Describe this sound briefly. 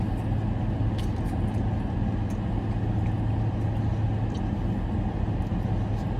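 Steady low hum of a car idling, heard from inside the cabin.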